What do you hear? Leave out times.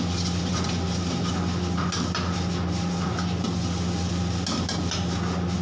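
Steel ladle scraping and clinking against a wok as noodles are stir-fried and tossed, in many irregular strokes, over a steady low hum.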